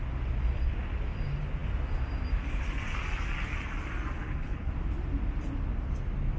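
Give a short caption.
Road traffic on a slushy city street: a steady low rumble of vehicle engines and tyres.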